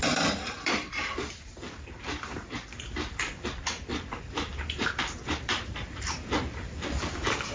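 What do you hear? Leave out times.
Close-up eating sounds: spoons and chopsticks clinking and scraping against bowls and a frying pan, with chewing and mouth noises, irregular throughout.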